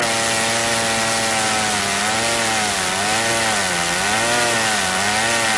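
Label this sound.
chainsaw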